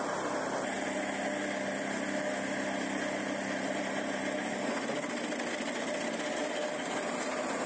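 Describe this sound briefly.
Small petrol engine of an ARPAL branch chipper running steadily at high speed, its note shifting a few times as branches are fed through and cut.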